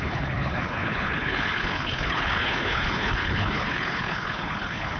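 Toyota LandCruiser 79 series ute driving past on a sandy dirt track: a steady engine rumble with tyre noise that swells as it passes, about two to three seconds in.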